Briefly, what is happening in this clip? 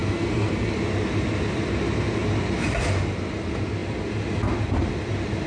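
Steady low mechanical hum, with a few short knocks.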